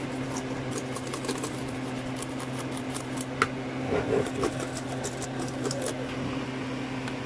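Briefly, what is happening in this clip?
Small brush scratching and clicking over the inside of a laptop, sweeping out dust, over a steady low hum.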